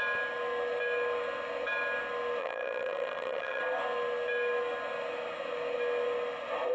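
Model steam locomotive's onboard sound system ringing its bell, about one stroke a second, over a steady hiss. Near the end a short steam whistle blast sounds, the loudest part.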